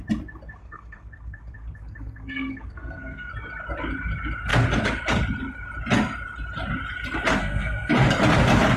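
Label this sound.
excavator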